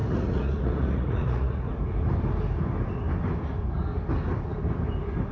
Sound effects > Vehicles
subway Train in Kiyv
recorded on Xaiomi 14 3:51 Open door
metro, station, subway, train, underground